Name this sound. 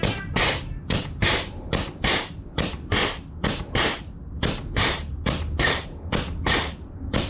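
grease gun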